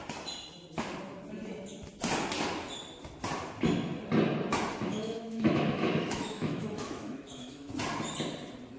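Badminton rackets hitting the shuttlecock back and forth in a fast doubles rally: a string of sharp smacks, roughly one every half second to a second, echoing in a large hall.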